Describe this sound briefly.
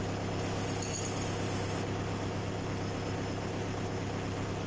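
Steady low mechanical hum of machinery running in the workshop, with a few light metallic clicks and knocks from gloved hands and tools working at the engine's timing gears.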